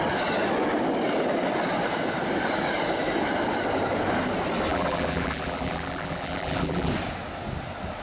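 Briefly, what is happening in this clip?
New Jersey Transit diesel passenger train, led by GP40PH-2B locomotive 4203, passing at speed.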